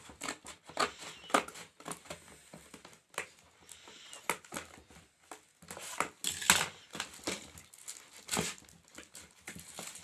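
Plastic courier pouch crinkling and rustling in irregular crackles as it is handled and cut open with scissors.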